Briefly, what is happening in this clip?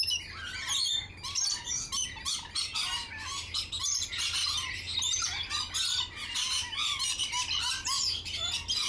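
Birds calling in a dense, continuous chatter of quick high chirps and squawks, many short calls overlapping with no pause.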